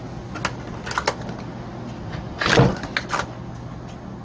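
Scattered light clicks and knocks of hands and a tool handling a brush cutter's engine, around its loosened ignition coil, with one louder, slightly longer rattling knock just under three seconds in.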